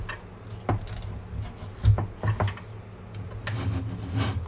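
Scattered light clicks and taps of fingers handling a small plastic model compartment, over a low steady hum.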